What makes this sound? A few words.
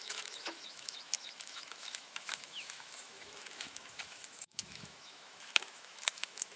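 wood fire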